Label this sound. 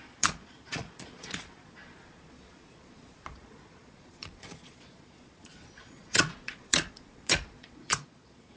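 slime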